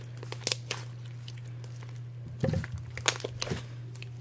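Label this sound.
slime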